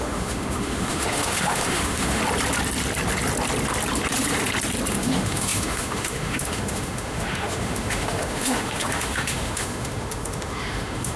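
Water trickling and sloshing, with many short wet ticks and splashes, busiest from about a second in until about nine seconds in.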